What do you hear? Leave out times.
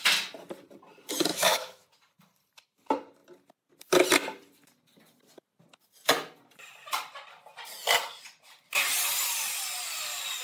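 Woodworking on a chair: a series of sharp knocks and short scraping strokes on wood.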